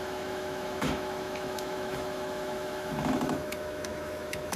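A few sharp clicks and soft handling rustles over a faint steady hum: one click about a second in, rustling a little after three seconds, and a short cluster of clicks near the end.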